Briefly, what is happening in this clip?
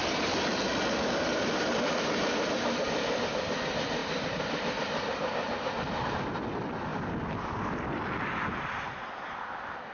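CSX freight train's open-top hopper and gondola cars rolling past on the rails with a steady, loud rumble and rattle of wheels on track.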